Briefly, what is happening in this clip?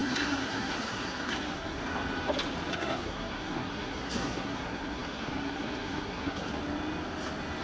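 Volvo EC210B crawler excavator working: steady engine and hydraulic noise.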